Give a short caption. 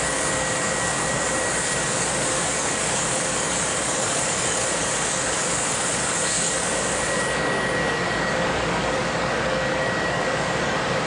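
Tanaka 6 kW laser cutting machine cutting quarter-inch mild steel plate: a loud, steady mechanical noise with two steady whining tones.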